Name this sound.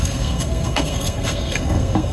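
kitchen utensils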